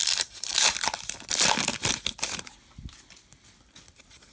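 Wrapper of a Topps Star Wars trading-card pack being torn open and crinkled, loudest twice in the first two seconds and dying away after about three.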